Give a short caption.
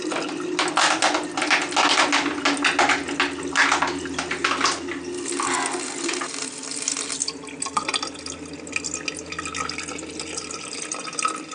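Bathroom basin tap running into the sink, water splashing steadily.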